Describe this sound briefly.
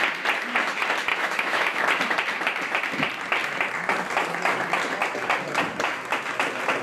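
Audience applauding: dense, sustained hand-clapping from a packed room.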